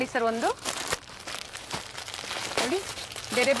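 Plastic packaging on wrapped kurti sets crinkling in scattered crackles as the packs are handled, between stretches of speech.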